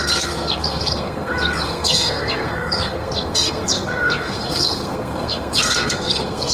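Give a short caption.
Eurasian tree sparrows chirping.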